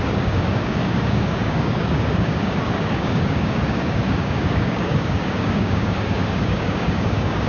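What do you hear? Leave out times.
Hose fibre-braiding machines running on a production line: a steady, dense mechanical din that holds at the same level throughout.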